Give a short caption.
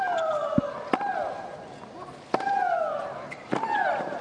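A hushed tennis stadium.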